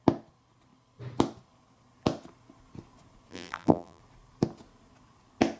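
Silicone pop-it fidget toy bubbles being pushed in by finger one at a time: about six sharp, separate pops roughly a second apart. The pop on the way in is much thicker, from the toy's thicker silicone.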